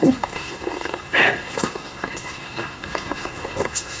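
A German Shepherd and a Chihuahua puppy play-wrestling on a fabric loveseat. A couple of short, falling vocal sounds from the dogs come right at the start, followed by scuffling and light taps on the upholstery, with a louder rustle about one and a half seconds in.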